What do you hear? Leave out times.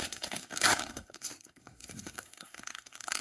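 Wrapper of a Topps 2021 Formula 1 trading-card pack crinkling and tearing as it is ripped open by hand, in several irregular rustling bursts.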